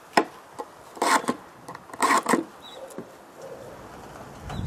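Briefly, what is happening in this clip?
A round chainsaw file rasping across the cutter teeth of a saw chain: short strokes, often two or three in a row with pauses between, as the right-side cutters are sharpened one by one.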